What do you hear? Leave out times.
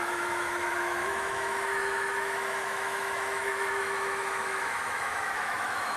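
Handheld electric paint spray gun running steadily, its motor and air blowing a continuous rushing hiss as it sprays paint.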